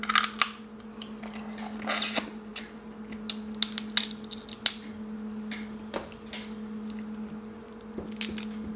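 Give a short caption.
Close-up eating sounds: Dungeness crab shell being cracked and picked apart by hand, with chewing and many short sharp clicks scattered through, denser in a few clusters. A steady low hum runs underneath.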